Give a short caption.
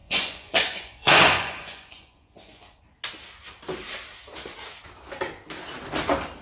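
Irregular knocks and clanks of hand tools and parts being handled while stripping a car's front end.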